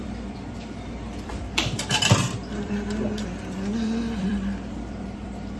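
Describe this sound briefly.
Kitchen handling sounds.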